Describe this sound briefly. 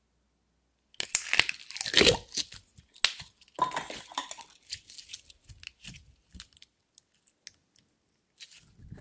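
Crunching and crackling of makeup being crushed and crumbled by hand over a glass dish, in several bursts.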